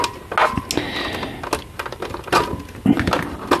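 Scattered light clicks and knocks of plastic connectors and casing being handled as the leads, including a yellow RCA composite plug, are pulled out of a small portable CRT TV.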